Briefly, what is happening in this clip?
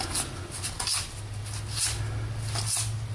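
Pro Set hockey trading cards being flipped one at a time off a stack in the hand, each card sliding off with a faint, short, crisp flick, about eight flicks at uneven intervals.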